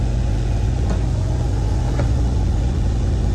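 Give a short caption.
Sany SY35U mini excavator's diesel engine running steadily while it digs, with a few clanks and scrapes of the steel bucket and thumb against rock and dirt.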